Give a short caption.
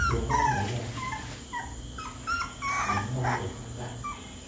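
Puppy whimpering.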